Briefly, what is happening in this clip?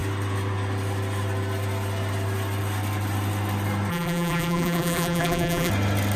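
Record Power Sabre 350 bandsaw running with no load just after being switched on: a steady motor hum with the blade running freely.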